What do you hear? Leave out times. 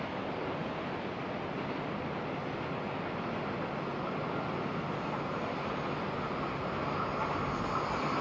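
Class 923 Doctor Yellow Shinkansen inspection train passing at speed.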